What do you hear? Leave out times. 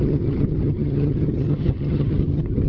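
Wind buffeting the microphone of a pole-mounted action camera as a snowboard runs fast through deep powder.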